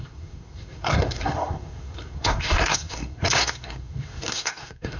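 Translucent pink jelly slime being stretched and pulled apart by hand, giving scattered crackles and small pops as it tears and its air bubbles burst.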